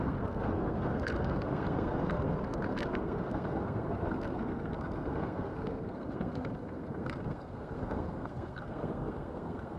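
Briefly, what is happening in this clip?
Wind buffeting the microphone of a camera riding along a road, mixed with road noise from the moving vehicle.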